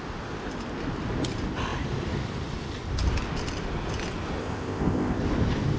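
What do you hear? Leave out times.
Wind buffeting the microphone over surf washing against the jetty rocks, with a few light clicks as fishing pliers work the lure's hook out of a sea bass's mouth.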